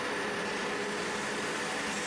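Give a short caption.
CNC roll turning lathe cutting grooves into a metal roll: a loud, steady grinding hiss of the tool in the cut.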